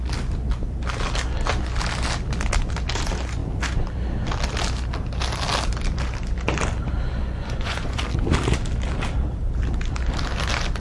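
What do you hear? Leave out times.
Plastic parts bags crinkling and rustling as they are handled and moved about on a workbench, with a few light knocks as bagged parts are set down.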